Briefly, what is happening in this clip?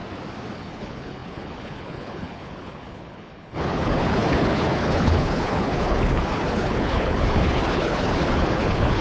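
Rushing river water.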